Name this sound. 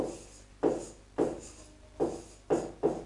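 writing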